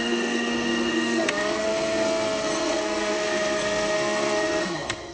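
Zunvolt mixer grinder's motor running steadily while grinding chana dal into fine besan flour in its steel jar. About a second in, a click as the speed knob is turned, and the motor's note changes. Near the end, another click, and the motor winds down to a stop as it is switched off.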